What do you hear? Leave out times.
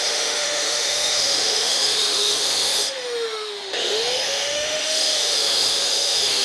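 DeWalt DWE402 4½-inch corded angle grinder with a Diablo diamond metal cutoff wheel cutting through 1/8-inch mild steel flat bar: a loud motor whine under load with a harsh, hissing cutting noise.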